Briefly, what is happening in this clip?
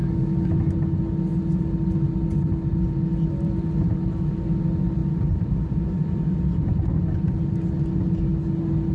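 Cabin noise of an Airbus A320-214 taxiing: its CFM56-5B engines at idle give a steady hum over a low, constant rumble, with no change in power.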